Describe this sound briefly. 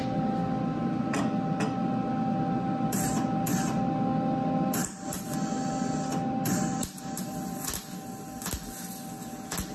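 MIG welder running with a steady hum.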